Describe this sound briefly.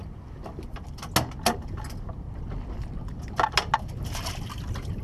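Sea water lapping and slapping against the side of a small boat over a steady low rumble.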